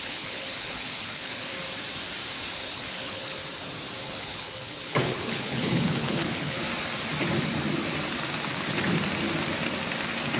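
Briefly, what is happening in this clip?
Automatic sponge packing machine running while it wraps scouring sponges: a steady mechanical whirr with a high whine.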